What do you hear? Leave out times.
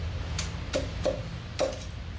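Food sizzling in oil on a flat-top griddle, with a metal spatula scraping and turning it in repeated strokes.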